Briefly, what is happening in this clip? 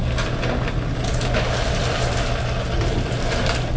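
Mini chocolate chips pattering into a small cup as they are poured from a crinkly plastic bag.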